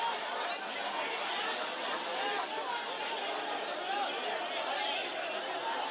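A large crowd, many voices talking and calling out over one another in a continuous din.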